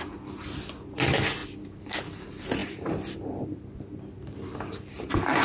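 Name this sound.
paper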